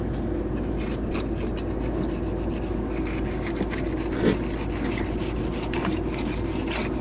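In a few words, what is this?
jointing tool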